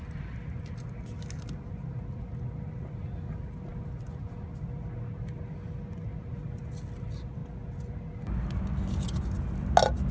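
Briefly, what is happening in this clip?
A car engine runs at a low, steady idle.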